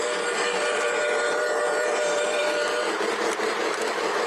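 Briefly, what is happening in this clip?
Model train running past on its track: the locomotive's electric motor hums and the wheels rattle along the rails.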